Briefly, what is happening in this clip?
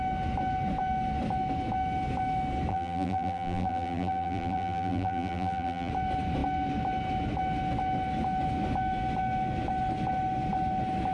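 Railway level-crossing warning alarm sounding continuously, one steady high tone with quick repeated strikes, over the low rumble of an electric commuter train passing and motorcycle traffic.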